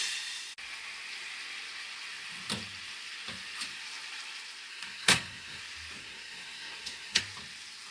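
Liquid poured into a saucepan at the start; then kanroni sauce boiling hard in the pan with a steady bubbling hiss, broken by several sharp pops, the loudest about five seconds in. The sauce is being boiled down to a thick glaze.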